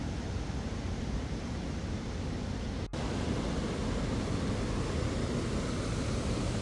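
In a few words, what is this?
stream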